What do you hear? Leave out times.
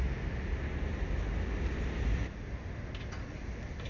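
CAF Urbos 100 tram running, a steady low rumble with faint clicks.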